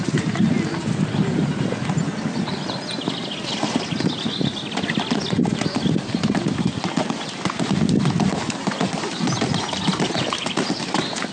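Horse's hooves cantering on a sand arena, a run of soft, regular hoofbeats that grow louder and closer from about four and a half seconds in.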